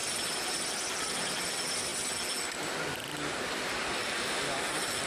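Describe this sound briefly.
Spinning reel being cranked to play a freshly hooked fish, over a steady rushing hiss.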